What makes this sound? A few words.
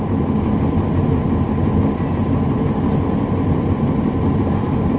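bus engine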